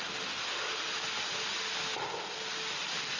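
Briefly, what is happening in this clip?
Seattle Center's International Fountain: water jets hissing and splashing steadily into the basin.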